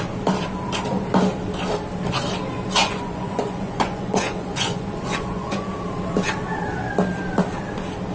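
A spoon stirring and scraping a dry flour mix in a plastic bowl, with light, irregular taps of the spoon against the bowl, two or three a second.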